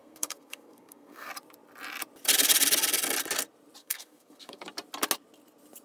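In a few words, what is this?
hand plane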